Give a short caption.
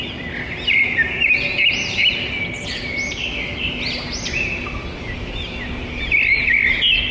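Small songbirds singing, quick high chirps and twittering phrases coming in clusters, over a faint steady hum.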